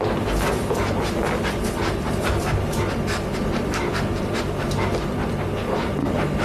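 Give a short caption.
A young puppy panting as it clambers over a person's legs, with many small clicks and rustles scattered throughout.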